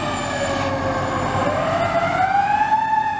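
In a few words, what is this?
siren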